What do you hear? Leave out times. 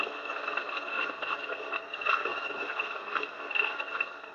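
DF64E flat-burr coffee grinder grinding a single dose of espresso beans: a steady motor whine under the rasping crackle of beans in the burrs.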